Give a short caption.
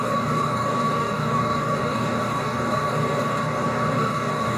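3D-printed plastic bevel gears and the machine driving them running steadily, with a wrench pressed against the small pinion to load it and rub its plastic teeth. A constant whine sits over a steady mechanical hum.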